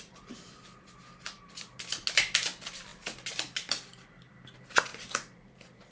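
A deck of oracle cards being shuffled by hand: irregular soft flicks and taps of the cards sliding and striking, busiest about one and a half to two and a half seconds in, with a sharper snap about four and a half seconds in.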